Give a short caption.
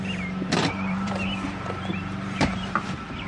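Clicks and knocks of someone getting into a car and handling the door and cabin fittings.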